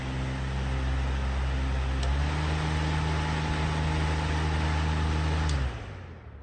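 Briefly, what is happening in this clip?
Lakewood HV-12C high-velocity fan's electric motor humming over the rush of air from its blades, growing louder.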